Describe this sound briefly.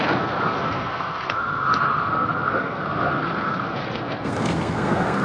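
Underwater reef ambience: a steady rush of water with scattered faint clicks.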